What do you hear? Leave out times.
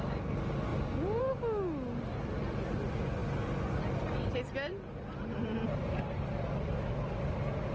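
Crowd chatter and general outdoor noise over a steady low mechanical hum.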